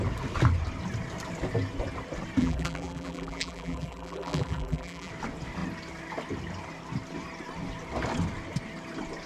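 Water slapping against a small boat's hull, with irregular knocks and scattered clicks and a faint steady hum underneath.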